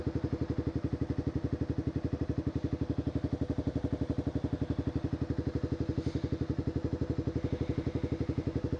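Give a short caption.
Motorcycle engine idling steadily, a fast even pulse at an unchanging pitch.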